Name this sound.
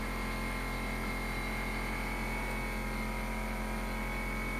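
air blower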